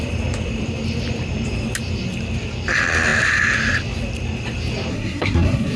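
A man drinking from a glass of beer against steady background noise, followed about halfway through by a breathy exhale lasting about a second. A sharp knock comes near the end.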